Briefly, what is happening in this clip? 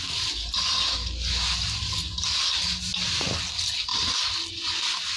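A hand mixing and rubbing crumbly mawa (khoya) with powdered sugar (boora) in a steel bowl.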